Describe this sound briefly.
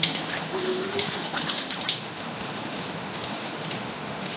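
Tiered garden fountain trickling into its basin, with scattered drips.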